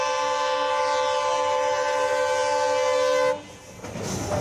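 Diesel locomotive horn held in one long blast of several steady tones sounding together, cutting off sharply about three and a half seconds in. Near the end the noise of the express train running through the station builds up.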